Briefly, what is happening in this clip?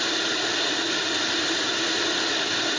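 Steady test noise signal played through a single TOA CS-760 horn speaker, heard from about 20 metres away.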